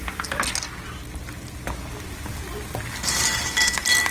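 Plastic slotted spatula clicking and clinking against a small nonstick saucepan over faintly sizzling oil. About three seconds in, a fresh batch of raw chips goes into the hot oil and sizzles up for about a second.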